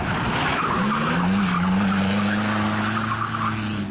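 BMW E46 Compact sliding with its tyres squealing and skidding while the engine is held at steady high revs. The engine dips at the start and picks up about a second in, and the squeal and engine drop off sharply near the end.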